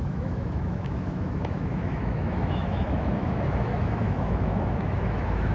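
Heavy diesel road-construction machinery running, a steady low rumble.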